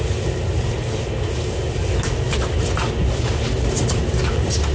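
Hands kneading a soft, wet bread dough on a granite countertop: soft squishing and pushing, with a run of short sharper pats and slaps in the second half, over a steady low hum.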